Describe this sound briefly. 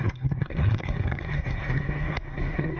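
Ski running over snow, heard through a camera fixed to the ski tip.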